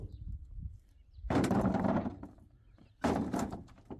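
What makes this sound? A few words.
stones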